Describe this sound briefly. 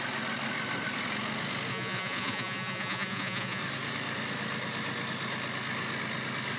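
Leguan bridge-laying tank's V12 diesel engine idling with a steady low hum.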